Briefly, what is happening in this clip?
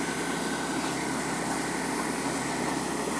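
Wheat combine harvester running steadily: a low engine hum under a broad hiss of the working machinery.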